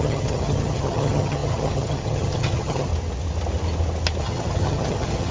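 Rain falling on the roof overhead, over a steady low rumble, with a couple of sharp ticks about two and a half seconds in and again a second and a half later.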